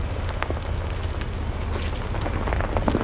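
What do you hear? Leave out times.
Pickup truck crawling up a steep loose hill: a low steady engine rumble under scattered crackling and popping of tyres over gravel and rock.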